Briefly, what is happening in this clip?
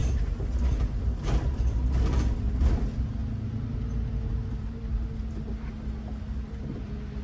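Bus driving, heard from inside: a steady low rumble of engine and road with a constant hum.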